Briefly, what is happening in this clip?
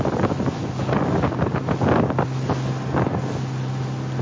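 Motorboat running at speed through choppy water: a steady engine hum under heavy wind buffeting on the microphone, with the hull slapping waves and spray hissing at irregular moments.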